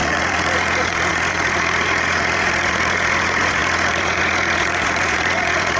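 Massey Ferguson 9500 tractor's diesel engine running steadily under heavy load while pulling a mouldboard plough through the soil.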